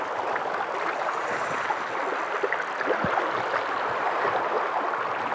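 River rapids: water rushing steadily over rocks, with scattered small ticks and a light knock about three seconds in.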